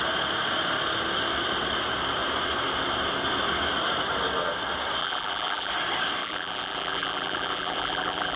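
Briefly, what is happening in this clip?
Racing kart engine heard from onboard at speed, its pitch climbing slowly and dropping back again and again as the throttle is worked through the laps, under a loud steady rush of noise.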